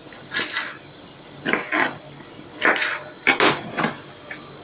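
Small kitchen knife clicking and scraping on a plastic cutting board as garlic cloves are cut and peeled: a handful of short, separate clicks and rustles, the sharpest about three and a half seconds in.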